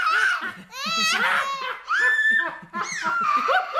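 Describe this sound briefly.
A toddler laughing and squealing in high, gliding peals while being played with, with an adult man laughing heartily along.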